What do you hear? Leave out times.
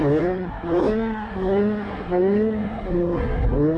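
Infiniti G37x's 3.7-litre V6 with an aftermarket Ark Grip exhaust, revving up and down over and over as the car spins donuts in snow, its pitch rising and falling again and again.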